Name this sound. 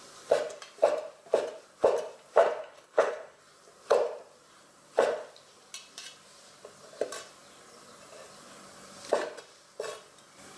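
chopping and frying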